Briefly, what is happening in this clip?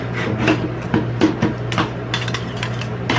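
Two metal spatulas chopping and scraping ice cream mixture on the steel cold plate of a rolled-ice-cream machine.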